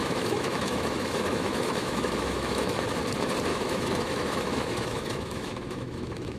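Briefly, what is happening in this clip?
Heavy rain pelting the car's roof and windshield, heard from inside the moving car, over the car's engine and tyres on the wet road.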